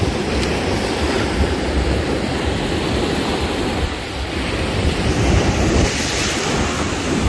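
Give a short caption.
Small surf breaking and washing up over a sandy, pebbly shore, with wind rumbling on the microphone.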